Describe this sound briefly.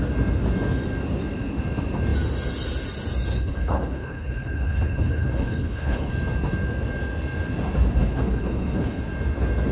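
Intermodal container freight train rolling past: a steady rumble of wagons and wheels on the rails.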